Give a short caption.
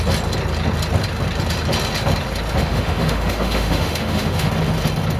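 Old narrow-gauge forestry-railway diesel locomotive engine idling steadily, heard close up from its hood, with a deep, even hum. The old engine is warming up.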